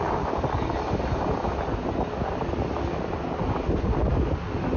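Jet airliner's engine rumble with wind buffeting the microphone, and a louder buffet near the end.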